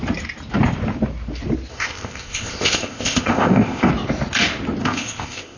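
Sheep crowded in a pen jostling and shuffling: irregular knocks, scuffs and rattles of hooves and bodies against the pen.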